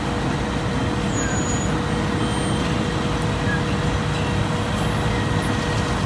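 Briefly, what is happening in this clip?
Road milling machine and a heavy dump truck working together, with the milling machine's conveyor loading the truck as it creeps alongside. It is a steady, heavy diesel drone with a constant high tone running through it.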